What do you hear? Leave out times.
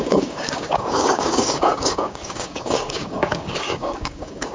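Close-miked mukbang eating sounds: a man chewing and slurping stringy melted mozzarella.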